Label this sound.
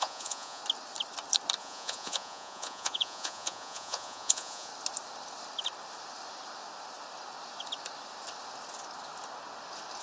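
songbird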